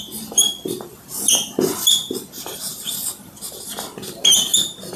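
Writing on a board, the tip squeaking in short, high chirps, about nine of them in irregular strokes, with one longer squeak falling in pitch about one and a half seconds in. Between the squeaks come faint scrapes and taps of the writing.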